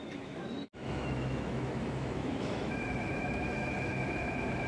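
Delhi Metro electric train moving along the platform: a steady rumble and hum. From about three seconds in, a high, steady electric whine joins it. The sound cuts out briefly about a second in.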